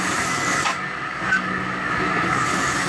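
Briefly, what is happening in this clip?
Wood lathe spinning a wooden ring while a hand-held turning chisel scrapes into its inner groove.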